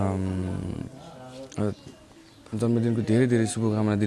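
A man's voice singing unaccompanied, holding long, wavering notes, with a short quieter pause in the middle before the singing resumes.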